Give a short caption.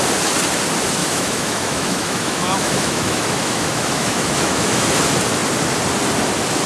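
Sea surf breaking and washing against rocks, swelling several times, with wind on the microphone.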